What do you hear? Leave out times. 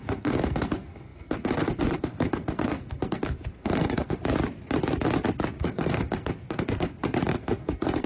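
Aerial fireworks display.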